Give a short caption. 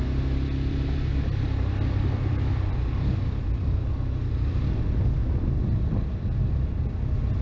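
Motorcycle engine running steadily while riding a dirt track.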